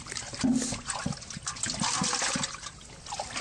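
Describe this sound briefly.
Water splashing and sloshing in a metal pot as hands move among live carp, with irregular wet splashes.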